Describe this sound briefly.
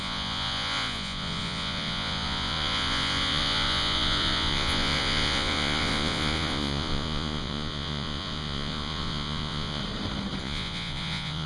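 Honda CB500 parallel-twin engine heard from the rider's seat over steady wind rush, riding through mountain bends.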